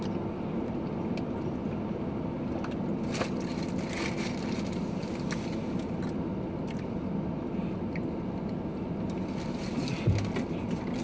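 Steady hum inside a car cabin with the engine idling, with scattered faint sips and rustles from drinking milkshakes through straws, and a single low thump about ten seconds in.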